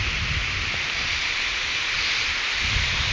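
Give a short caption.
Ocean surf breaking and washing up a sandy beach in a steady hiss, with wind buffeting the microphone in an uneven low rumble.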